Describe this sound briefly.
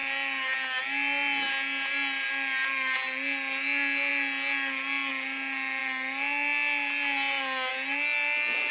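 Dremel rotary tool with a cut-off wheel running steadily and grinding into the steel of a disc padlock to cut it off: a high whine over a gritty grinding hiss.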